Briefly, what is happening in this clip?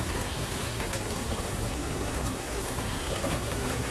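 Steady rain falling, with occasional sharper drop hits. A bird gives a few short, faint chirps through the rain.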